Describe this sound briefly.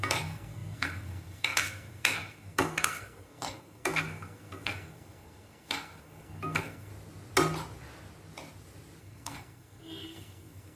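Two spatulas stirring and tossing noodles and rice in a non-stick kadai: irregular scrapes and taps of the utensils against the pan, over a steady low hum.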